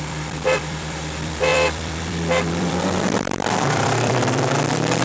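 Three car-horn honks, the middle one longest, given as the start signal for a race, heard from inside the car's cabin over the idling engine. Then, from about three and a half seconds in, the Volkswagen GTI's engine rises in pitch as the car accelerates away.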